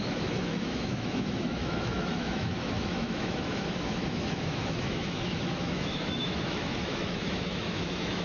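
LRT light-rail train pulling into the station and rolling past along the platform: a loud, steady rumble of the moving cars.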